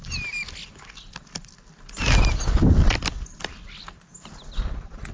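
Birds' wings fluttering and feet landing on a platform feeder tray close to the microphone, in a few thumping flurries with the loudest about halfway through. A few short high chirps from small birds come in between.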